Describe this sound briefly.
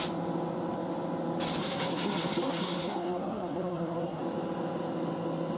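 Greater Anglia Class 720 electric multiple unit at the platform, its electrical equipment giving a steady hum made of several tones.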